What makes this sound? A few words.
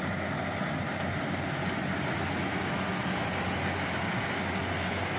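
combine harvester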